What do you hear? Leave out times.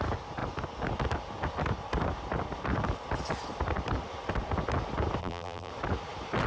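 Passenger train running at speed, with wind buffeting the microphone and many irregular rattles and knocks from the coach and wheels.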